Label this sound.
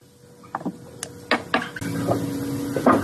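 nail gun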